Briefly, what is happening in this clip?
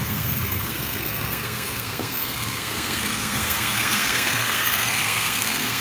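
TT-scale BTTB model train running on its track.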